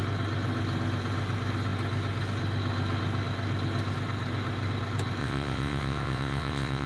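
John Deere 4250 Powershift tractor's six-cylinder diesel engine running at a steady, even drone, heard from inside the tractor cab.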